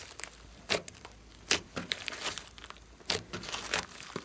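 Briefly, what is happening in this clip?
Thick slime mixed with clay and glitter being kneaded, stretched and pressed by hand, giving irregular sticky crackles and pops.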